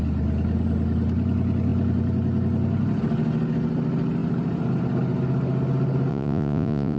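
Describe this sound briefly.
A small hatchback's engine revving hard.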